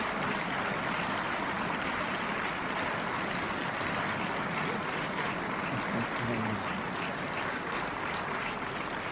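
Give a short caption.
Sustained applause from a parliamentary assembly.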